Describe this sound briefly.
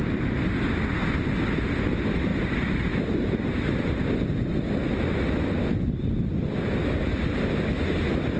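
Steady wind rush buffeting a helmet-mounted action-camera microphone at riding speed, over the low running of a Yamaha Ténéré motorcycle's engine.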